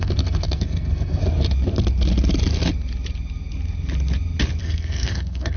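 A cardboard shipping box being opened: packing tape crackling and tearing away, with cardboard scraping. The sound is loudest a little past two seconds in, with a few sharp clicks later.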